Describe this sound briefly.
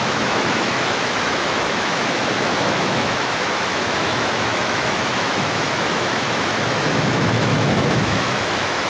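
Water rushing out of a dam's open outlet gates into a churning whitewater channel: a steady, loud, even rush.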